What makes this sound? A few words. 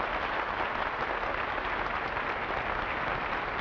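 audience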